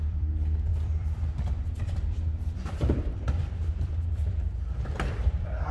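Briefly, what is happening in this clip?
Light MMA sparring: irregular soft thuds and slaps of boxing gloves and bare feet on foam mats, over a steady low rumble.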